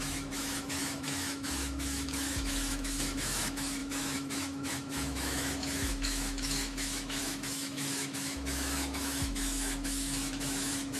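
Compressed-air spray hissing steadily with a low hum underneath, pulsing slightly a few times a second, then cutting off shortly before the end.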